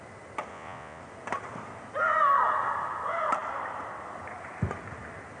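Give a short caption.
Badminton rally.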